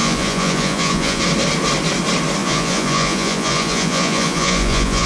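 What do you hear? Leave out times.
Potato being peeled by hand over a bowl.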